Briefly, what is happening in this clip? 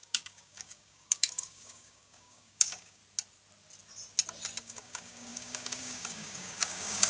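Scattered light clicks and taps of a screwdriver and plastic fan-housing parts being handled while an electric fan's motor housing is taken apart.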